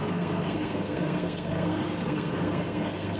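Hookah-tobacco chopping machine running steadily: a constant motor hum under a hiss of chopped tobacco flying against its mesh screen.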